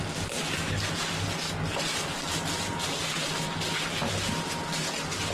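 Bubble wrap and clear plastic wrapping crinkling and rustling as it is pulled off a boxed Funko Pop figure by hand, with a couple of sharper crackles.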